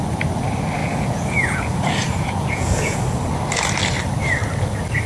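Footsteps and rustling through undergrowth and dry leaf litter, with a sharp crackle about three and a half seconds in. Short chirping bird calls, some falling in pitch, repeat in the background.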